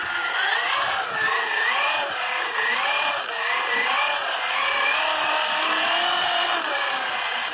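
Children's ride-on-car gearbox and DC motor, back-driven by hand with a screwdriver as a crank so it works as a generator. Its gears whine steadily, and the pitch wavers up and down with the uneven hand-cranking speed. The sound starts suddenly as the cranking begins.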